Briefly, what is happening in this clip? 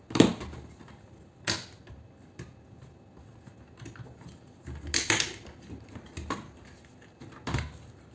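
Irregular clicks, knocks and clatter of a round light fitting being handled and taken apart by hand on a workbench, its ballast and plastic base knocking and scraping.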